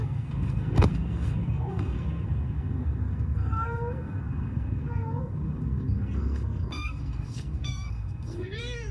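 Kittens mewing, about eight short calls at different pitches, some thin and high, growing more frequent near the end. A single sharp knock about half a second in, over a steady low rumble.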